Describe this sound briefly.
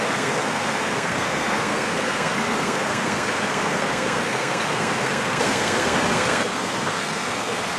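Steady rush of falling water from a mountain stream and waterfall in a rocky gorge.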